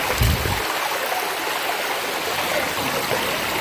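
Shallow creek water running and trickling steadily over rocks, with a brief low thump about half a second in.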